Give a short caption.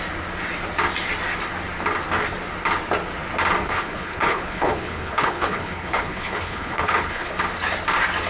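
A spatula stirring and scraping grated ash gourd around a non-stick pan, with irregular light clicks and knocks against the pan over a faint sizzle as the added sugar melts into the mixture.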